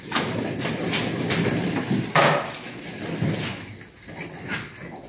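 Rattling clatter of a metal roller conveyor, with one sharp knock about two and a half seconds in.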